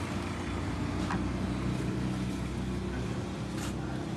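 A motor vehicle engine running steadily, with a sharp click about a second in.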